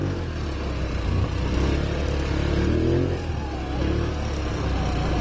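Polaris Sportsman XP 1000 S ATV's twin-cylinder engine running under way. Its pitch rises and falls as the throttle is worked, once near the start and again about two and a half seconds in.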